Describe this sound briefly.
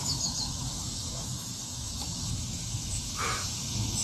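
Outdoor background: a steady high insect drone.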